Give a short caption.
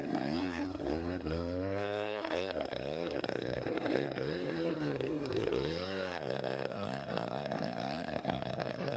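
The 120cc-class petrol engine of a Yak 54 radio-controlled aerobatic model plane in flight. Its pitch rises and falls throughout.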